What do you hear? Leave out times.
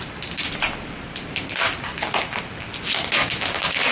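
Foil wrapper of a Pokémon TCG Team Up booster pack being torn open and crinkled by hand.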